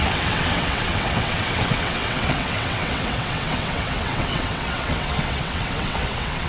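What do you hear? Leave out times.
Diesel locomotive T411 passing with its train of vintage coaches.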